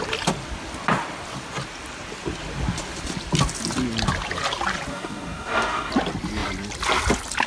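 Wooden paddle dipping and pulling through lake water beside a wooden canoe, with trickling and dripping as it lifts out. A single sharp knock about a second in.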